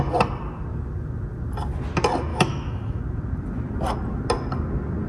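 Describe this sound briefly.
Light metallic clicks and taps of a wrench and a dial-indicator setup against a K-series transmission case, made while a shaft is worked and its play is measured for shimming.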